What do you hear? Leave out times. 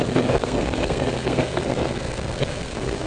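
Steady drone of a single-engine light aircraft's engine and propeller, heard from inside the cabin.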